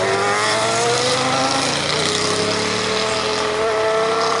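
MV Agusta motorcycle engine accelerating hard as it passes, its pitch rising over the first couple of seconds and then holding high. It has a bright, screaming exhaust note, with a second motorcycle following close behind.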